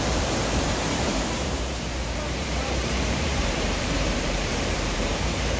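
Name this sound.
stream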